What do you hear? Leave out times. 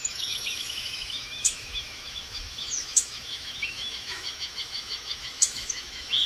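Several wild birds chirping and singing over a steady background hiss, with short calls and quick trills scattered throughout.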